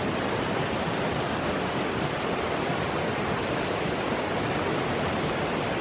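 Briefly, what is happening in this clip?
Fast, shallow mountain river rushing over a rocky riffle close to the microphone: a steady, even rush of water.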